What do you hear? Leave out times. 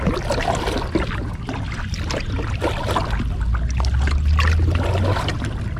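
Lake water lapping and splashing in small irregular slaps against a kayak's plastic hull as it moves over a choppy surface, over a steady low rumble.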